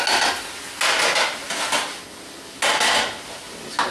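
A cooking utensil knocking and scraping against a pan while browned ground meat is worked, in three short clusters of sharp clatter.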